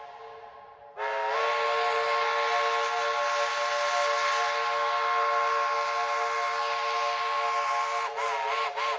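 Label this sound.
steam whistle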